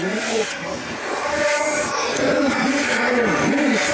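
A man talking forcefully at close range, over steady background noise.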